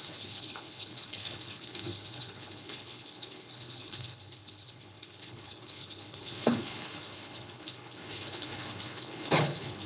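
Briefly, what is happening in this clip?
Ghee sizzling in a hot non-stick frying pan, a steady hiss.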